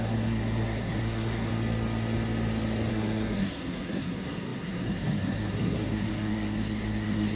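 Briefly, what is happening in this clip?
Honda Tact 50cc scooter engine running steadily under throttle on a climb.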